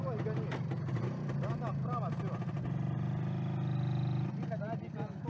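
Sidecar motorcycle's engine running steadily at low revs, held a little higher and stronger for about a second near the end before dropping back. Faint voices can be heard over it.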